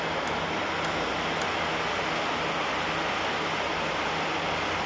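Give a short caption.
Steady machine drone with a low hum from a concrete pour in progress: the concrete pump running and poker vibrators compacting the freshly placed concrete.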